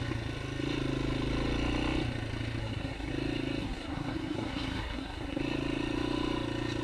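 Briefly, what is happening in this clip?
Yamaha XT250 dual-sport motorcycle's single-cylinder engine running on a dirt trail.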